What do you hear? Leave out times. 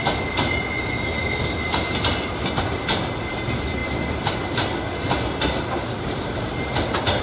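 Freight train's hopper wagons rolling past with a steady rumble and the wheels clicking over rail joints.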